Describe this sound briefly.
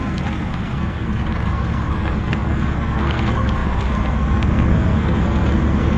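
A camper van's engine running low and steady as the van rolls slowly over dirt, with a faint scattered crackle from the tyres on the ground.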